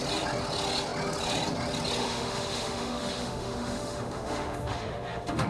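A steady, engine-like rumble with a held low hum runs through, and voices too faint to make out sit under it. Near the end a few brief voice-like sounds rise and fall in pitch.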